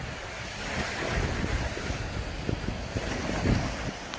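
Surf breaking on the shore with wind buffeting the microphone in low rumbling gusts, the strongest a little past halfway.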